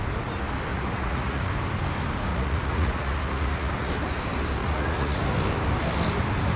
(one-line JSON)
{"title": "Sao Paulo, Liberdade, crossing the bridge from north to south", "latitude": "-23.56", "longitude": "-46.64", "altitude": "762", "timezone": "Europe/Berlin"}